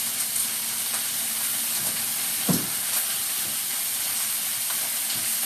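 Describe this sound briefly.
Garlic and broccolini sizzling in a skillet on the stove.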